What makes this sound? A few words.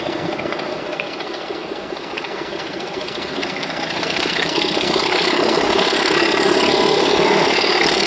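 diesel locomotive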